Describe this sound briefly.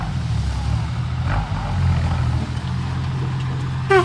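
Dump truck's diesel engine running steadily while the tipper bed is raised to dump a load of soil.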